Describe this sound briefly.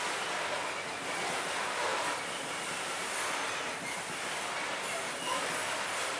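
Freight train of tank wagons rolling past on a curved track: a steady rumble and rattle of steel wheels on rails, with brief faint wheel squeal from the curve.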